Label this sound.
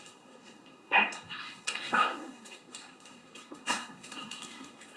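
dog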